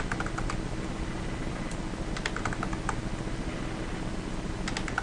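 Computer keyboard keystrokes in short bursts of a few quick taps each, three or four bursts in all, as a number is typed into a field. A faint steady electrical hum runs underneath.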